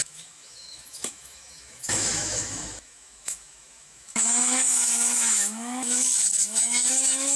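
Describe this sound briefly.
Electric hand planer starting abruptly and cutting along the top of a log, its motor tone dipping and recovering as the blades bite into the wood. Before it, a few short handling noises and two sharp clicks.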